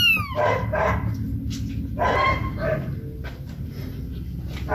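A dog barking several times in short separate calls, with a brief high whine falling in pitch near the start.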